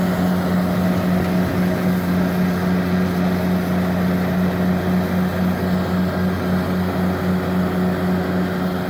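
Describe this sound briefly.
A Walker MD mower's Kubota D722 three-cylinder diesel engine running steadily at working speed while its front rotary broom sweeps the concrete, with a hiss of bristles over the engine note.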